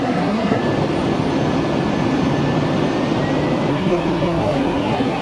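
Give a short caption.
Boeing 767-400ER's twin General Electric CF6-80C2 turbofan jet engines running at low taxi thrust as the airliner rolls along the runway, a steady loud rushing hum.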